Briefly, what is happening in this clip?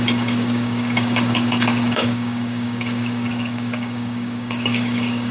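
A knife cutting through a toasted sandwich on a plate: a scattered run of light clicks and taps as the blade meets the crust and the plate.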